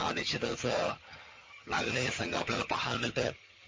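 A man's voice commentating on a cricket match in Marathi, speaking almost continuously with two short pauses.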